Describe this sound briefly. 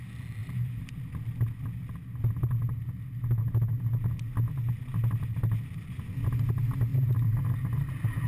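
Mazda MX-5 Miata's stock 1.6-litre four-cylinder engine driven hard while drifting, its note rising and falling with the throttle.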